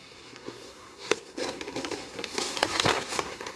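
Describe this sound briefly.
Adhesive wrap and its backing paper crinkling and rustling as the sheet is pulled taut and pressed onto a fridge door, with scattered light clicks.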